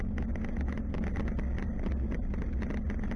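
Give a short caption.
Wind buffeting and road vibration on a bicycle-mounted camera while riding: a loud, constant low rumble with many small rattles and knocks.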